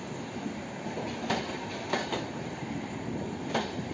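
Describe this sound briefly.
Express train passenger coaches rolling past close by: a steady heavy rumble of wheels on rail, broken by frequent irregular clicks as the wheels cross rail joints.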